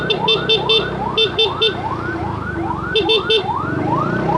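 Ambulance siren sounding in quick rising sweeps, about three a second, with a horn beeped over it in quick strings of three to five beeps, the loudest sounds here.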